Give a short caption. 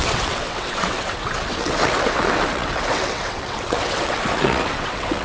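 Sea waves washing and splashing, with wind noise on the microphone.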